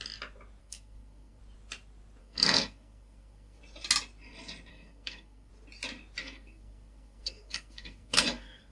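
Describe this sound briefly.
Plastic casing and circuit board of a plug-in ultrasonic insect repeller being handled during a teardown.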